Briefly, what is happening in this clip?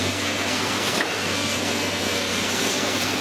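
Doosan DX300LC tracked excavator's diesel engine running steadily under load while it works a hydraulic demolition attachment, with a few knocks over the steady hum.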